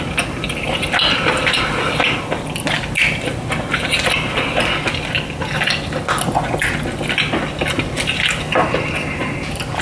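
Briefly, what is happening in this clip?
Close-miked eating of a seafood boil in thick butter sauce: steady chewing and biting with many short, sharp, wet mouth clicks.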